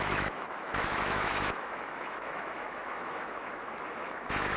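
Crowd applauding, swelling louder at the start, about a second in and near the end, over a steady low hum.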